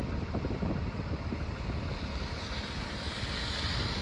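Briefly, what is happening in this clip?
Caterpillar 980K wheel loaders driving past, their diesel engines giving a steady deep rumble under wind noise on the microphone.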